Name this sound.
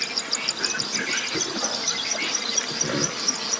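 birds and insects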